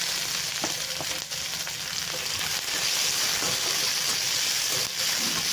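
Chopped onions sizzling steadily in hot oil in a steel kadai, stirred with a metal spatula that gives a few light scrapes against the pan.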